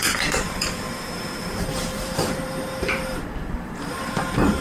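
Claw crane machine's mechanism working: scattered light clicks and knocks, with a faint steady tone for a couple of seconds midway.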